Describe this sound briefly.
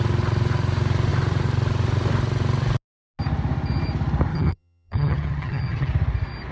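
Motorcycle engine of a motorized tricycle running steadily, heard from inside the sidecar while riding, with some clatter.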